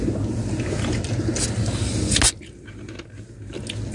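A plastic soda bottle's screw cap being twisted open: one short, sharp burst of escaping fizz about two and a half seconds in, over a low hum and a few faint clicks.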